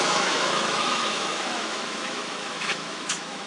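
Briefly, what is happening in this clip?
A motor vehicle passing on the nearby road.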